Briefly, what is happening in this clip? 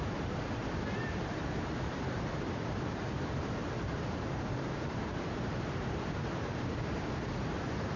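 A forest stream running over rocks: a steady, even rush of water.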